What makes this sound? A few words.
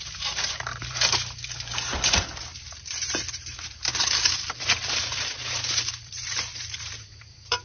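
rustling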